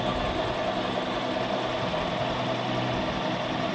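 Small benchtop metal lathe running steadily, its motor and gearing giving an even hum of constant pitch, while the tool takes a light cut on the metal rear barrel of a camera lens.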